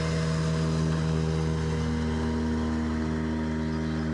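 Outboard motor of a small fishing boat running at a steady speed, its pitch dipping slightly about three seconds in.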